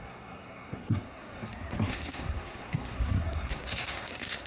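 Costume jewelry clinking and rattling as a hand digs into a glass jar of mixed jewelry and lifts out tangled strands of wooden beads. One sharp knock comes about a second in, and the clatter of small clicks grows busier in the second half.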